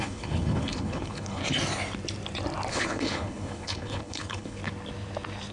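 Close-miked eating sounds: chewing and wet mouth smacks as rice and chicken liver curry are eaten by hand, with the squish of fingers mixing rice. One louder smack comes about one and a half seconds in, over a faint steady hum.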